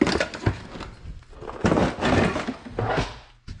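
Kitchenware handled in a plastic storage tote: a glass plate and metal pan knocking and clinking against each other and the bin, with rustling and scraping in between.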